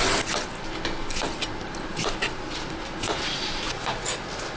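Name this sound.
water tap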